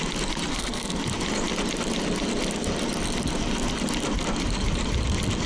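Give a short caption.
Baitcasting reel being cranked steadily, its gears giving a fast, even ticking as line is wound in on a hooked fish.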